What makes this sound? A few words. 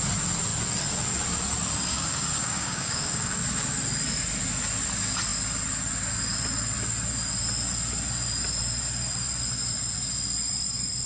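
insects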